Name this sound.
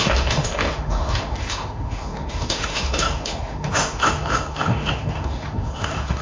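cat toy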